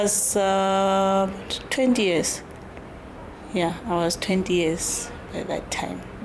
NGZ back-yard, Makokoba, Bulawayo, Zimbabwe - Nonhlanhla - my gran was a bit of a Tonga...
…we resume our recording with Nonhlanhla at the far end of the back yard, just in front of the care-taker’s house. Nonnie talks about her grandmother who ”was a bit of an artist…”, weaving mats and baskets and introducing the young girl to the traditional patterns in Ndebele and Tonga culture…
Find Nonhlanhla’s entire interview here: